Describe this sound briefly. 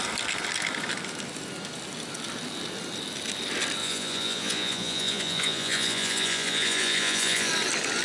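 Small garden-railway model locomotive running along the track.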